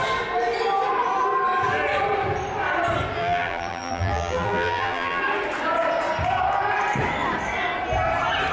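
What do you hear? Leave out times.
Basketball bouncing on a hardwood gym floor during play, irregular thumps among the talk of a crowd of spectators, echoing in a large gymnasium.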